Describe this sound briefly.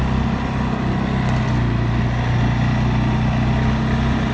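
CFMOTO CForce 600 ATV's single-cylinder, liquid-cooled engine running steadily while riding at a moderate pace, its note shifting a little now and then as the throttle changes.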